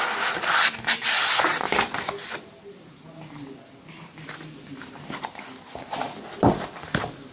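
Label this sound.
book pages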